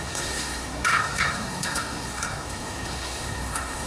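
Light metallic clinks of thin cone spanners being fitted onto a bicycle hub's cone and locknut: two clearer clinks about a second in, then a few faint ticks.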